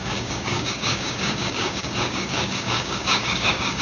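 Fingertips rubbing the back of a printed sheet of freezer paper against a wooden board, a faint, quick back-and-forth scuffing at about five strokes a second: an inkjet print being burnished onto the wood to transfer the ink.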